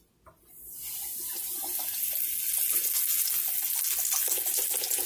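Flour-coated chicken piece going into hot oil in a frying pan about half a second in, setting off a sizzle that builds quickly and carries on steadily with dense crackling.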